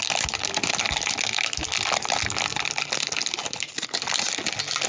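Clear plastic packaging bag crinkling as hands pull a small plastic toy figure out of it: a continuous run of rapid, sharp crackles.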